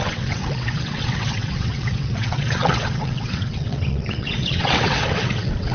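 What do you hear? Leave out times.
Water splashing and trickling in irregular bursts over a steady low hum.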